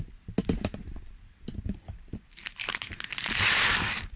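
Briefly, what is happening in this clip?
Small plastic bags of diamond-painting drills crinkling as they are handled, in three bursts.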